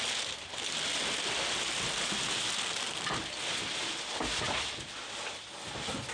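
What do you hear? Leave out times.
Plastic packaging bag crinkling and cardboard shipping box rubbing and scraping as the box is handled and lifted off the bagged office chair. The crackling is loud and irregular, broken by several sharp knocks.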